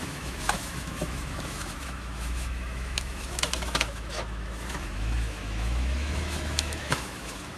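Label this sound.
car engine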